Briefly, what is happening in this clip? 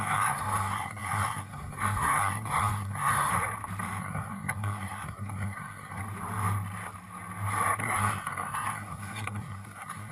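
Water rushing along a Lightning sailboat's hull under sail, with wind buffeting the microphone as a steady low rumble.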